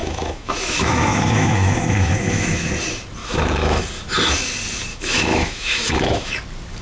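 A woman snoring in rough, rasping strokes, which come short and quick, about two a second, from a little past halfway through.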